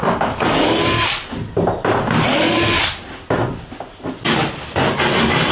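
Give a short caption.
Cordless drill working screws in a plywood kayak deck, running in stop-start bursts with its motor speeding up and slowing down.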